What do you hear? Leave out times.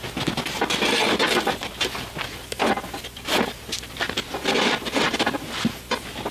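Steel parts of a homemade propane forge being handled by hand.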